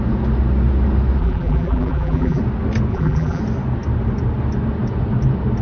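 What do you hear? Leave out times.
Steady low road and engine rumble of a car driving.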